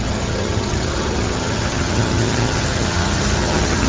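Steady electrical mains hum with a layer of hiss, slowly growing louder: the background noise of the live microphone and sound system.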